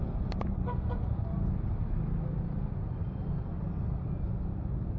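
Steady noise of city street traffic, with a couple of sharp clicks about half a second in.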